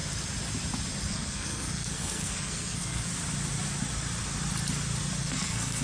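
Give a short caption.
Steady background rumble and hiss, with a few faint ticks here and there.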